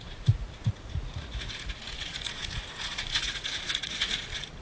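A couple of dull bumps, then about three seconds of crinkly rustling close to the microphone, which stops shortly before the end.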